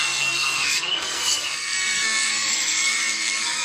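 Ridgid angle grinder grinding off the rivets that hold the dust shield on a rusty 1995 Ford Mustang front spindle: a steady high whine over harsh metal-grinding noise. The pitch wavers and drops a little about halfway through as the disc bears into the steel.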